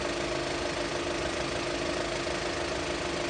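Car engine idling steadily, with an even hum that does not change.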